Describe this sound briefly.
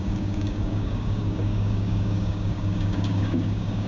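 Caterpillar 318 hydraulic excavator's diesel engine running steadily under working load as it digs creek mud and swings to load a dump truck.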